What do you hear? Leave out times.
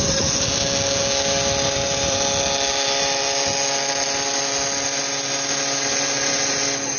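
CNC router spindle whining steadily as its small end mill cuts through a clear plastic panel, with a rough cutting noise underneath.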